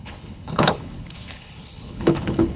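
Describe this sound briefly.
About a dozen irregular sharp clicks and knocks from latches and hardware at the back of a pickup truck as the swing-out spare-tire carrier, the camper-shell hatch and the tailgate are opened.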